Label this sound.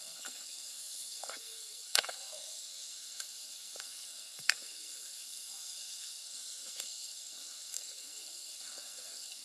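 wading footsteps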